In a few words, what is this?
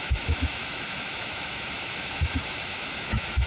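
computer mouse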